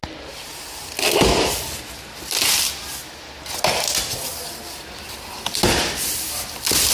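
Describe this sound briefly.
A large cardboard television box being opened and its packing handled.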